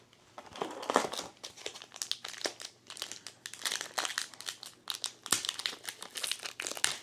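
Foil trading-card booster pack crinkling and crackling as it is twisted and torn open by hand.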